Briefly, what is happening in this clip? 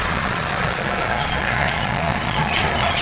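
Birds chirping and calling in short, scattered notes over a steady low hum.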